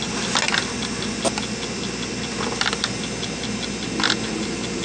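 Low background hum broken by a few faint, short clicks and taps, from a camcorder being handled.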